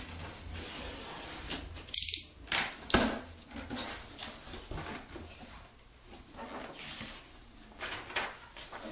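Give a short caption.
Hands opening a cardboard box: packing tape peeled and torn off the top.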